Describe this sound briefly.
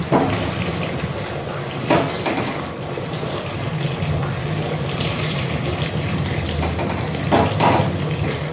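Wooden churning stick spun between the palms in a wok of cooking mashed taro: a steady wet sizzle and swish, with occasional sharp knocks of the stick against the wok.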